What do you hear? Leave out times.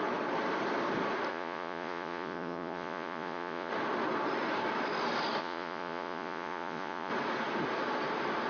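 Car cruising at about 35 mph, steady engine and tyre noise heard from inside the cabin, with a few brief clicks and knocks scattered through it.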